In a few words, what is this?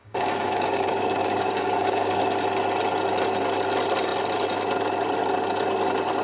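drill press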